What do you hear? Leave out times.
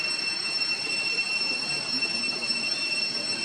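Steady outdoor insect chorus: several high-pitched whining tones held level without a break, over a low even background hiss.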